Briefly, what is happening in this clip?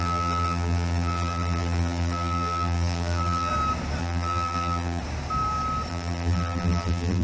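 JCB tracked excavator's diesel engine running steadily under work.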